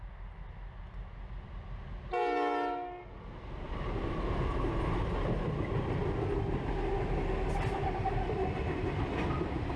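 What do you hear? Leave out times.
Pacific National SteelLink freight train passing over a bridge.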